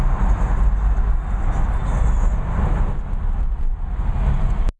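Road and engine noise inside a moving car: a steady low rumble that cuts out abruptly for an instant near the end.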